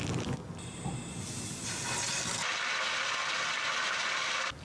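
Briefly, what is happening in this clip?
Chicken drumsticks deep-frying in a pot of hot oil.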